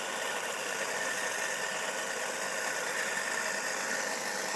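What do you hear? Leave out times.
Single-phase electric motor of a wheeled furrowing cultivator running under load as it cuts a furrow through dry soil: a steady whine with rattling.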